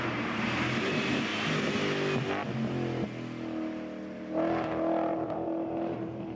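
Saloon race car's engine revving hard as it comes up to and passes a hill-climb bend. The engine note drops in two steps around two and a half seconds in, then comes back louder about four and a half seconds in as the car accelerates away.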